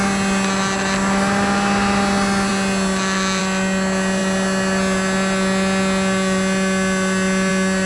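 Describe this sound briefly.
Air rushing over the onboard camera with no motor tone.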